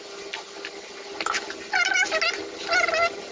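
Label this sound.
pet animal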